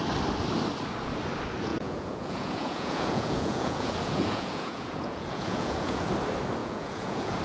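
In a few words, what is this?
wind and waves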